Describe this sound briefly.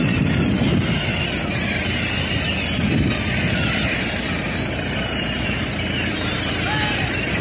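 A flock of gulls calling over and around the beach in many overlapping squeals.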